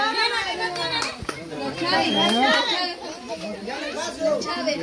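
A crowd of children talking and calling out over one another, many high voices overlapping at once.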